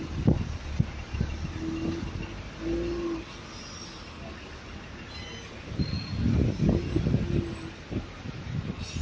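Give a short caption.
Street traffic noise: a low rumble with a steady hum that comes and goes, and frequent short low bumps on the microphone.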